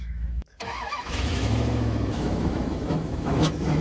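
A pickup truck engine running, heard under a rough, even wash of noise, with one short sharp tick about three and a half seconds in.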